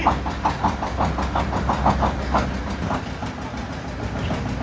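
Farm truck engine idling: a steady low hum with an even chugging knock, about five or six beats a second, stronger in the first half.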